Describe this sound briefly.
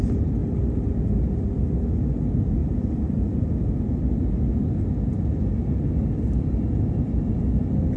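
Steady, loud rumble of a jet airliner's engines and airflow heard inside the cabin, with faint steady engine hum tones running through it.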